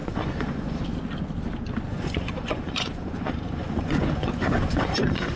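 Light clicks and knocks of gear being handled aboard an aluminum jon boat, over a steady low rumble.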